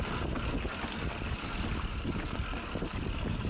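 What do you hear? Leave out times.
Mountain bike ridden fast over a dirt trail: steady wind rush on the helmet camera's microphone mixed with constant rattling and clattering of the bike over roots and rocks.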